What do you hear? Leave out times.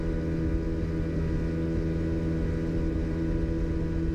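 Outboard motor on a small open boat running at a steady cruising speed, its pitch holding even, with water rushing along the hull.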